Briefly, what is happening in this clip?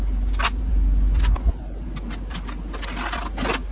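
Hand tools and bolts clattering and scraping against a steel truck cab while it is bolted together: many sharp clicks and knocks.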